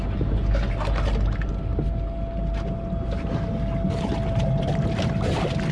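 Princess 72's hydraulic bathing platform lowering into the sea to launch a tender: a steady whine over a low rumble, with water sloshing and trickling over the teak platform as it goes under in the second half.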